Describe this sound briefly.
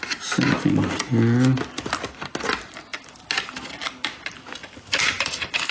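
Plastic pry tool scraping and clicking irregularly against the plastic tabs and metal plate of an Asus X202E-series laptop as the clips are worked loose, with some crinkling of the bubble wrap underneath.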